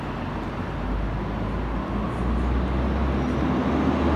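City street traffic noise: a steady wash of road sound with a low rumble that grows gradually louder, like a vehicle drawing near.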